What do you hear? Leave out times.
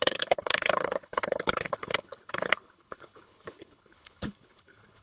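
Flatbread cooking in a covered pan, crackling and sizzling under the lid.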